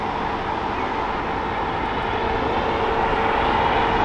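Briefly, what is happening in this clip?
Airbus H135 helicopter with twin Pratt & Whitney PW206B3 turboshafts flying away after take-off.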